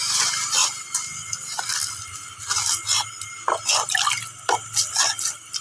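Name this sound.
fish cleaning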